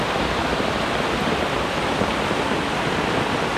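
Floodwater flowing: a steady, unbroken rush of water noise.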